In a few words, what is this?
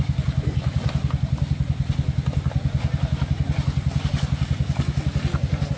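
motorcycle engine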